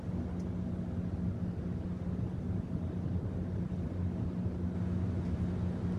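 Steady mechanical hum of a MARC commuter train idling at the platform, its bi-level coaches' equipment and locomotive running, holding one low drone throughout.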